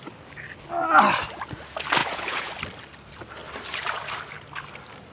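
Water splashing and sloshing at the side of the boat as a released muskie is let go and kicks away, the splash strongest about two to three seconds in.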